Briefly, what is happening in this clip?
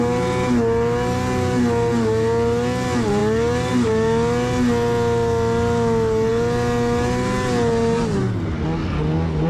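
Arctic Cat Catalyst snowmobile's two-stroke engine revving up and down as it is ridden through deep powder, the pitch rising and falling with the throttle.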